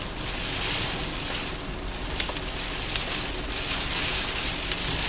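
Heavy rain and wind beating on a parked car, heard from inside the cabin: a steady hiss that swells and eases, with a few sharp ticks of drops striking the glass.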